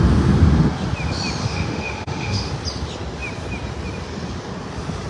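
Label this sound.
bird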